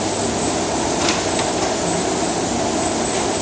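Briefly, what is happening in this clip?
Steady, loud din of processing-plant machinery running constantly, with a high whine and a lower hum held throughout, and a few faint knocks of work over it.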